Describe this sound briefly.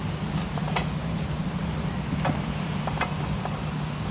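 Steady low hum with a few sharp clicks scattered through it, four in all.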